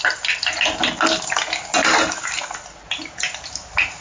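Fish-paste balls deep-frying in a stainless steel pot of hot oil, sizzling and bubbling, while a metal slotted spoon stirs them, with irregular clicks and scrapes of the spoon against the pot.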